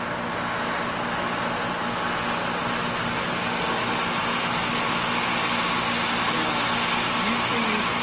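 A steady machine hum with a broad hiss over it, a little louder in the second half.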